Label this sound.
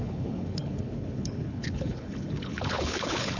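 fish splash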